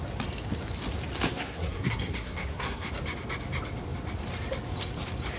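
A domestic cat panting.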